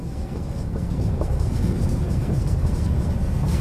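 A person writing by hand, the pen or marker scratching steadily with small ticks over a low rumble.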